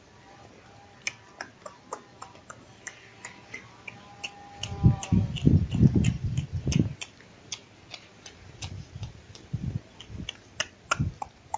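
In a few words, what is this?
dog claws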